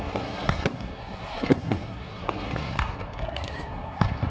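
Aerial fireworks in a show finale: shells launching and bursting overhead, about seven sharp bangs at uneven gaps over a steady hiss. Faint whistling tones glide down in pitch between the bangs.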